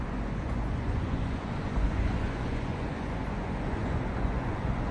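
Steady road traffic noise: cars driving past on a multi-lane city road, an even rush without distinct events.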